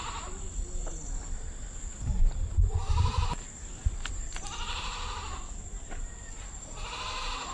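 An animal bleating four times, one call every couple of seconds, with a few low thuds near the middle.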